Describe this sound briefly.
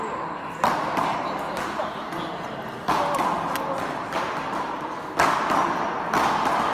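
Big-ball paddleball rally in an echoing indoor court.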